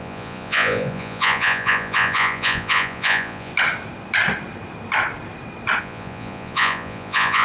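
Writing on a board: about twenty short, sharp strokes and taps in irregular clusters as a line of text is written.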